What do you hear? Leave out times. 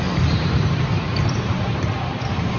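Basketball bouncing on an indoor gym floor during one-on-one play: scattered sharp knocks with a few short high squeaks, over a steady low rumble of the hall.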